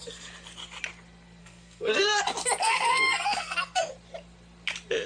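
Young child laughing: a high, wavering burst of giggling about one and a half seconds in that lasts nearly two seconds, followed by a few short giggles.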